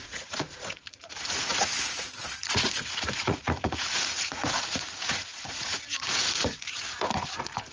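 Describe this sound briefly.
Bubble wrap and cardboard packaging crinkling and rustling while being handled and pulled open, with frequent sharp crackles and small knocks all through.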